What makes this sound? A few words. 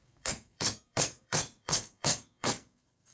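table saw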